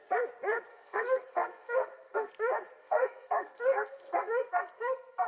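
Hunting dog barking over and over at about three barks a second, each bark a short rise and fall in pitch.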